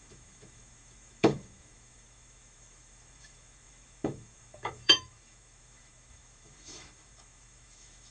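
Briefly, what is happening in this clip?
Hard objects knocking and clinking as tools and parts are handled and set down at a stopped wood lathe.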